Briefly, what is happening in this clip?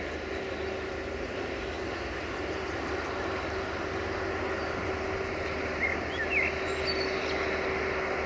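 CFR class 82 diesel-hydraulic locomotive approaching slowly with its passenger train, its engine a steady hum that grows a little louder as it nears.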